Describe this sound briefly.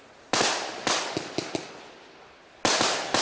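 Lesli 'McFat' 144-shot, 25 mm compound fireworks cake firing.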